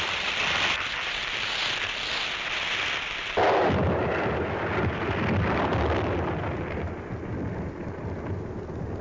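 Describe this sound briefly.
Film soundtrack noise.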